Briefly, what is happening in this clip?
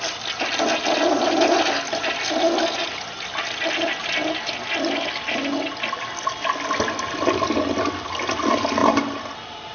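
A public restroom stall toilet flushing.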